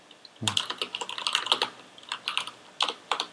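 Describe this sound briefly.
Typing on a computer keyboard: runs of quick keystrokes with short pauses between them.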